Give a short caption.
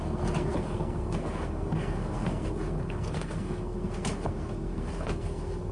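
Footsteps and scattered light knocks and clicks on a school bus floor and seat frames as a person walks forward up the aisle, handling the seats to check that they are secure, over a steady faint hum.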